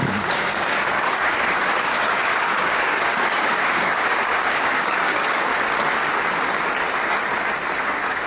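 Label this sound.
applause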